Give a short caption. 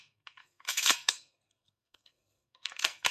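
Shotgun's metal action being worked by hand.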